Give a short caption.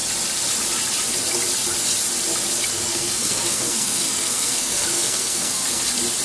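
Kitchen faucet running steadily into a stainless steel sink.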